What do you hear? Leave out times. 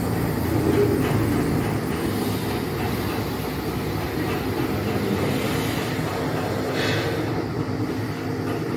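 Steady room noise with a low, even hum.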